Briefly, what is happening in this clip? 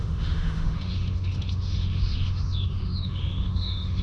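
A songbird singing a varied run of quick chirps, whistled glides and fast trills, over a steady low rumble.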